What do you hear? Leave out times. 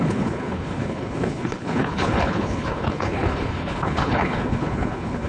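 Aerial fireworks display: shells bursting one after another in a steady barrage.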